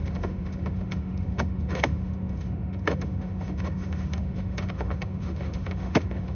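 Scattered small plastic clicks and rattles as hands work a wiring connector behind a car's dashboard side panel, with a few sharper clicks, over a steady low hum.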